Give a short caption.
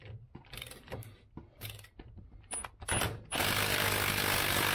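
Long ratchet clicking in runs of quick strokes as 13 mm 12-point bolts on the steering knuckle are worked loose.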